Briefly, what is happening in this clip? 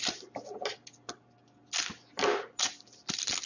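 Wrapper of an Upper Deck Artifacts hockey card pack crinkling as it is handled and snipped open with scissors.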